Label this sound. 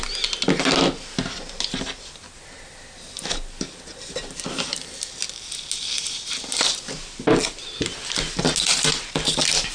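vinyl squeegee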